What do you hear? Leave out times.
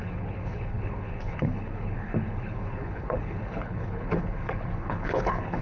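Clicks and knocks of steel kitchenware being handled, a mixer-grinder jar and bowls picked up and set down, with a few sharper knocks, over a steady low hum.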